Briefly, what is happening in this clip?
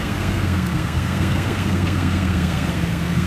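Nissan Pathfinder R51's engine running at low, steady revs on a rocky off-road track, with scattered clicks and knocks.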